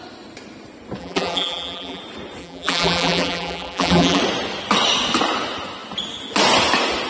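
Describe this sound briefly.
Badminton rackets striking the shuttlecock in a doubles rally, sharp cracks that echo in a large indoor hall.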